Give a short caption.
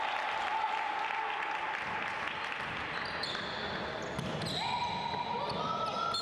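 Sounds of an indoor basketball game: the ball bouncing on the court with players' and spectators' voices calling out, echoing in the hall.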